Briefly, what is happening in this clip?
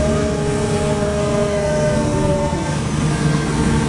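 The Great Elephant walking machine's diesel engine and hydraulics running steadily as it walks.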